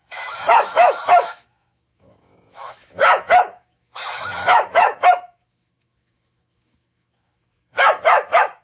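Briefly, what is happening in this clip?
Small shaggy dog barking at a plush snowman toy, in six quick volleys of three to five sharp barks each, with short pauses between volleys.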